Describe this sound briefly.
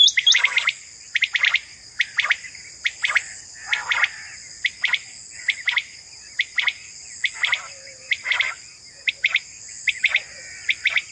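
Quail (batair) calling over and over in quick runs of short, sharp notes, with a steady high-pitched drone underneath.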